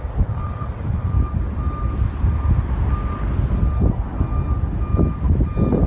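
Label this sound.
crossing signal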